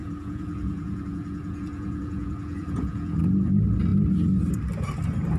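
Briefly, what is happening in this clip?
Car engine idling, heard from inside the cabin.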